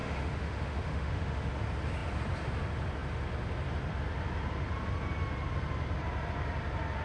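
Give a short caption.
A steady, loud low rumble from a burning semi truck and van being hosed down.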